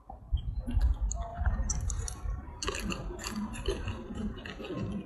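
A baby macaque mouthing and chewing a small green stem: a run of soft, irregular clicks and smacks over a low rumble.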